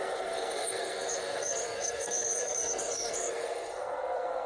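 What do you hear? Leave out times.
Hydraulic pump of an RC model Case CX85RR excavator running with a steady electric whine as the boom moves a load hung on a chain.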